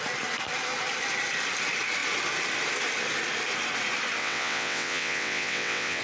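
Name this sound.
model train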